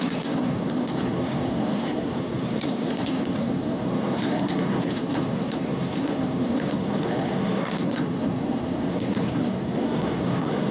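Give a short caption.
Origami paper being folded and creased by hand: faint, irregular small crackles and clicks of paper under the fingers, over a steady low hum.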